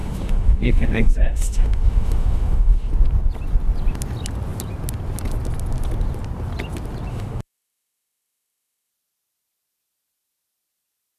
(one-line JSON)
{"title": "East Village, Calgary, AB, Canada - places you can exist", "date": "2012-04-09 13:47:00", "description": "This is my Village\nTomas Jonsson", "latitude": "51.05", "longitude": "-114.05", "altitude": "1040", "timezone": "America/Edmonton"}